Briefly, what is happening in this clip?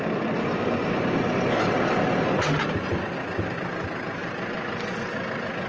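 Large four-wheel-drive tractor's diesel engine idling steadily.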